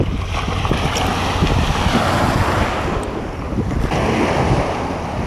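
Wind rumbling steadily on an action camera's microphone, over a wash of gentle surf on the beach, with a few light clicks.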